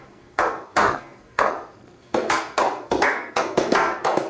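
Men's hands clapping in a slow clap: single sharp claps with a short echoing tail, about half a second to a second apart at first. From a bit past halfway the claps come faster and closer together as several more people join in.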